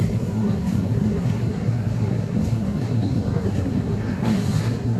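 Shopping-cart wheels rolling over a supermarket floor: a steady low rumble that starts suddenly just after the start and runs on evenly.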